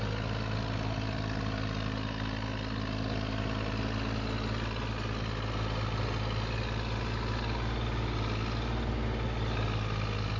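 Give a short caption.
Zetor 5245 tractor's three-cylinder diesel engine running steadily under load as it climbs a steep muddy lane, towing a trailer loaded with about two and a half tonnes of fertiliser.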